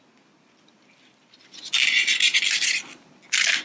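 About a second and a half of near silence, then roughly a second of scratchy rustling from thin metal craft wire being pulled and handled, and a brief second scrape near the end.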